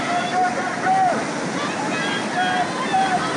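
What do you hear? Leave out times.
Whitewater rushing and churning through a concrete artificial slalom canoe course, a loud steady rush. Indistinct raised human voices carry over the water.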